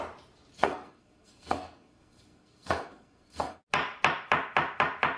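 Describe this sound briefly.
Chef's knife chopping spring onions on a wooden cutting board.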